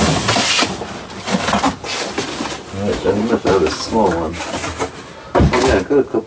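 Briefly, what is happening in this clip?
Someone rummaging through boxes.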